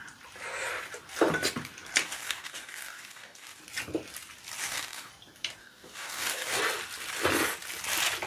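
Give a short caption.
Wet chewing and smacking of people eating tender boiled chicken, meat pulled apart by hand, with scattered light clicks.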